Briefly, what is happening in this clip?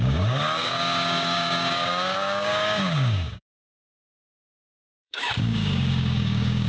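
Suzuki GSX-S1000 inline-four engine through a Bodis GPC-RSII slip-on exhaust.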